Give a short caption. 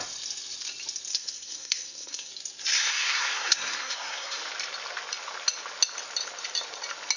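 Butter sizzling in a hot nonstick frying pan.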